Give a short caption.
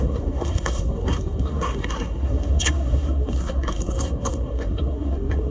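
Someone eating chicken: crunchy bites and chewing in irregular clicks and crackles, over a steady low hum.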